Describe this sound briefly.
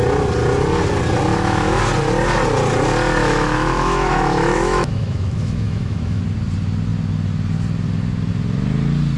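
Side-by-side UTV engines running and revving in repeated throttle bursts, the pitch dipping and climbing again and again, as the machines crawl up a rutted dirt trail.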